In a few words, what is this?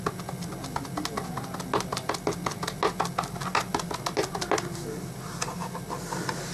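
rubber stamp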